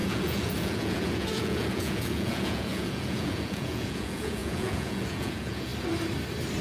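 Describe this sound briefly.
Covered hopper cars of a freight train rolling past at close range: a steady, low rumble of steel wheels on the rails.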